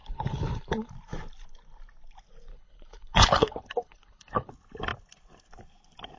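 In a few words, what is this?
water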